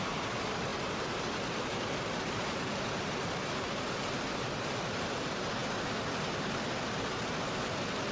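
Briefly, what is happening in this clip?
Water discharging at very high speed from a dam's spillway outlets: a steady, dense rush of water noise with no let-up.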